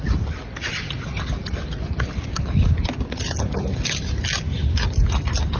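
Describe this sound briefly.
Golden snub-nosed monkey biting and chewing apple and lettuce: irregular crisp crunches and leaf rustling over a low rumble.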